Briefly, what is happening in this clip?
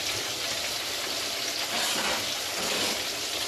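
Steady sizzling of nuggets deep-frying in a pan of oil.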